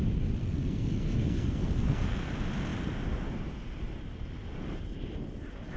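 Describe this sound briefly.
Wind buffeting an action camera's microphone in paraglider flight.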